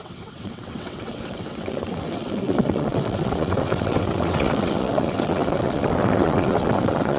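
Wind rushing over the microphone of a camera on a descending skier, with the hiss of skis sliding on groomed snow; it grows louder from about two and a half seconds in.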